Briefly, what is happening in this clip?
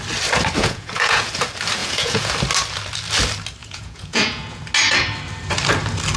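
Crumpled paper and plastic packaging crinkling and crushing as it is stuffed by hand into a wood stove's firebox.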